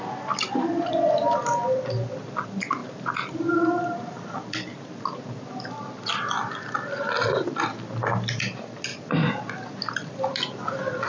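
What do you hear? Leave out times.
Close-up eating sounds: two people chewing chicken from a sour chicken soup, with irregular wet mouth smacks and clicks and a spoon of broth being sipped.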